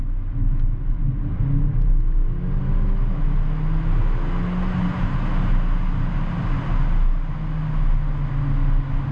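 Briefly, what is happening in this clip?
Heavy wind noise on the microphone and rumble from a rough road surface as a Mercedes-AMG A45 is driven fast. The car's turbocharged four-cylinder engine is heard only faintly underneath, its pitch rising and falling several times.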